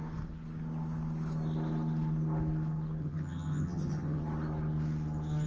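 A steady low motor hum, with short high bird chirps heard several times.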